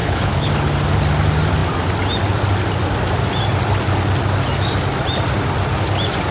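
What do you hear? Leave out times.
Steady rush of a river in flood, swollen and muddy.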